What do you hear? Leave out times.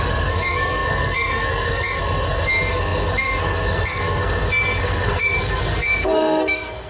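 Lead CSX GP40-2 diesel locomotive passing close, sounding its multi-chime air horn.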